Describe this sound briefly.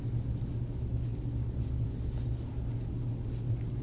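A steady low hum, with faint irregular crackling ticks through it from fingers moving in hair as the hands work under the head and neck.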